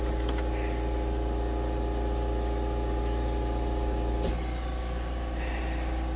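Steady electrical hum with several steady higher tones over it. A faint click comes about four seconds in, where the highest tone drops out.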